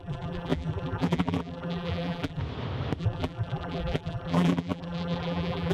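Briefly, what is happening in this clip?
Daytime aerial fireworks.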